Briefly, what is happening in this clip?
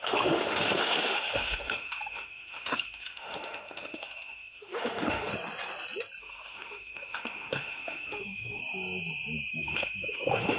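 A hooked fish thrashing and splashing at the water's surface in irregular bursts as it is played in on a fishing rod toward the bank. A steady high-pitched drone runs underneath.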